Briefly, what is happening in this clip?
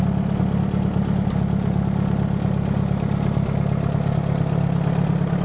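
Allis-Chalmers B tractor's four-cylinder gasoline engine running steadily.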